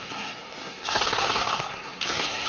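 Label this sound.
airsoft gun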